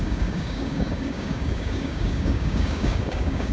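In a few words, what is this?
freight train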